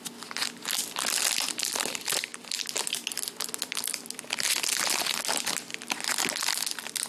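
Clear plastic wrapper of a cheese stick crinkling and tearing as it is peeled open by hand, in several bursts of crackling starting about half a second in.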